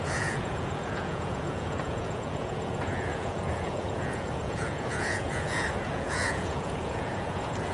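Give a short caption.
Crows cawing, a scattering of short harsh calls, over a steady low rumble.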